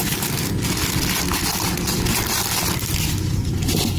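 Thin clear plastic packing bag crinkling softly as it is handled and pulled off a small phone.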